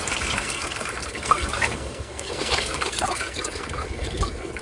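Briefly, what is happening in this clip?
Wet laundry being pushed around by hand in the perforated spin drum of a portable washing machine, with water trickling and dripping off the rinsed clothes in uneven swells.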